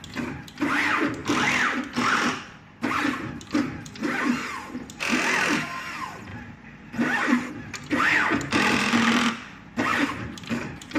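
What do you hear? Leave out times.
NeoDen N4 pick-and-place machine running.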